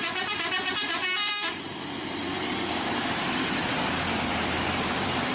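Fuel tanker truck's horn sounding a quick run of high repeated notes for under two seconds, then the truck's engine and tyres passing as a steady rushing noise.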